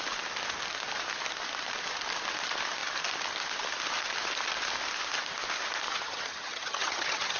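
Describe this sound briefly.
Heavy rain falling steadily.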